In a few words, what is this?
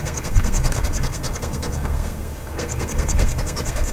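scratch-off ticket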